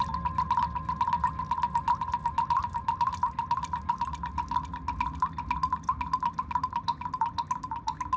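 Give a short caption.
Water dripping in a fast, continuous patter of small drops, with a low rumble underneath.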